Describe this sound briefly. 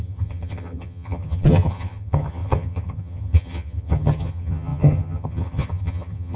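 Hands crushing and crumbling reformed gym chalk bars into chalk chunks and powder: a steady crackle of small crunches and crumbles.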